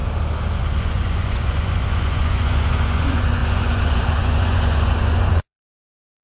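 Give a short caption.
Farm tractors pulling dump trailers, their engines running with a steady low drone.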